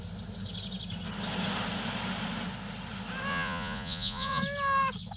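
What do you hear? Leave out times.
Small birds chirping over a steady low hum.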